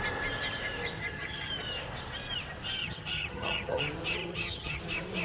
This is a recording of a street in Corral, by morning. I used Sennheiser MS microphones (MKH8050 MKH30) and a Sound Devices 633.